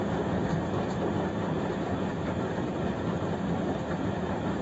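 Samsung WF0800NCE front-loading washing machine running its drum-clean cycle: a steady low machine hum under a constant noisy rush.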